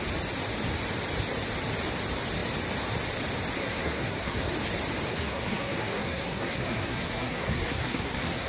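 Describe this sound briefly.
Mae Klang waterfall in flood after a night of heavy rain, a steady, even rush of high water pouring over the falls.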